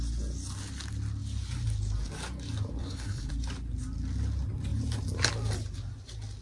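Rustling and crinkling of metallic deco mesh ribbon being handled and arranged on a gift basket bow, with a sharper crackle about five seconds in, over a steady low hum.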